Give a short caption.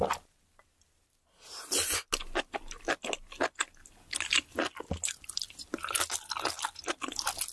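Close-miked eating of saucy black noodles: wet chewing and sucking in mouthfuls, in bursts with short quiet pauses between them.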